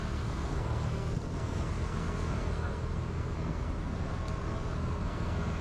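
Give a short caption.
Motor scooter running steadily while riding in city traffic, its engine hum mixed with road and wind noise and the surrounding cars.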